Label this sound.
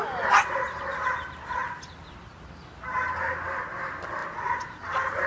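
dog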